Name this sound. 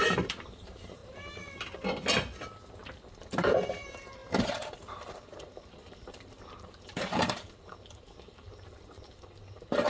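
cat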